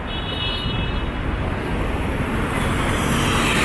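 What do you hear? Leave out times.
Road traffic on a multi-lane city road.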